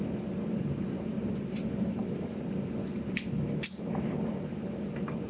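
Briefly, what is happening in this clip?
A steady low hum, with scattered small sharp clicks and crackles as a pomegranate is broken apart and its seeds pulled out by hand.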